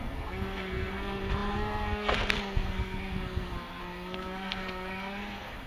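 An engine running with a steady droning hum. It comes in about half a second in and drops away near the end, with a short sharp click about two and a half seconds in.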